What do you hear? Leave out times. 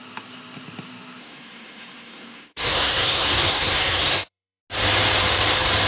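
Chicken strips sizzling in a non-stick frying pan while a spatula stirs and turns them, scraping and tapping against the pan.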